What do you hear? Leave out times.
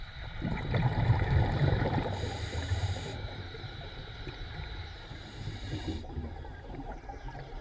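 Scuba diver breathing through a regulator underwater, heard through a camera housing.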